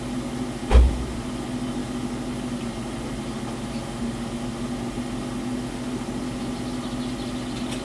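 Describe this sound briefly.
Steady low hum of background room or machine noise.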